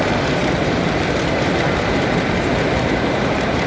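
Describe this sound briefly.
Steady hubbub of a busy model railway exhibition hall: visitors' chatter blended with model trains running on the layouts, no single voice standing out.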